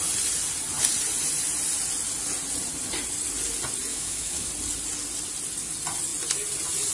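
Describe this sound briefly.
Marinated pork chops sizzling on a wire rack over an electric grill, with a steady hiss and occasional sharp pops of spitting fat.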